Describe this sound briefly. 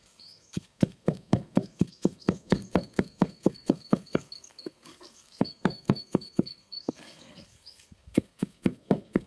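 Steel meat cleaver chopping minced chicken on a wooden cutting board, working herbs and spices into the meat.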